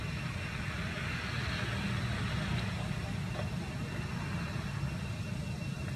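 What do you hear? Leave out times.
Steady low outdoor background rumble.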